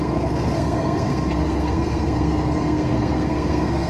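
Steady drone of a diesel truck's engine and tyres on wet asphalt, heard from inside the cab while cruising, with a constant hum running through it.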